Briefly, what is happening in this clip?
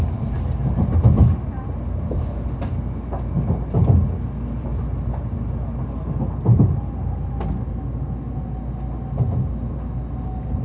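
Inside a moving Nozomi Shinkansen: a steady low rumble of the train running on the track, with occasional short knocks.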